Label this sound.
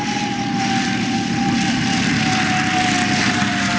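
propeller aircraft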